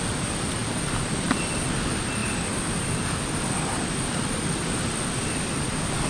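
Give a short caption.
Rainforest ambience: a steady low rumble under a continuous high insect drone.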